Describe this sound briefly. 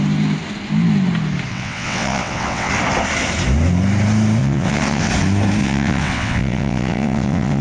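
Rally cars at full throttle on a wet gravel stage, engines revving hard and rising and falling in pitch over and over with gear changes and lifts off the throttle. Bursts of rushing noise come as the tyres throw up gravel and water.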